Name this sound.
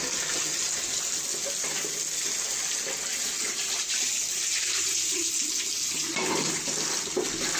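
water tap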